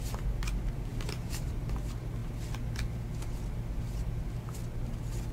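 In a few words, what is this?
trading cards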